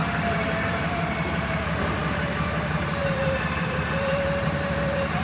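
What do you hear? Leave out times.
Diesel truck engine, a 6.7-litre six-cylinder, running steadily with the Versalift bucket boom being worked, a whine over the engine dipping and rising in pitch a few times as the boom is operated.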